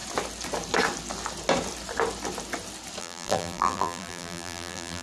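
Wooden spatula stirring garlic cloves and tomatoes in oil in a non-stick frying pan, with a string of sharp knocks and scrapes against the pan over a faint sizzle. The stirring stops about four seconds in, leaving only the faint sizzle.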